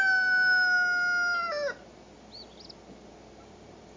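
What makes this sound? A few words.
rooster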